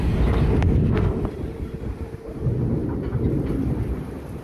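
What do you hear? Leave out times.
Freight train hopper wagons rolling past close by, a steady rumble of wheels on the rails.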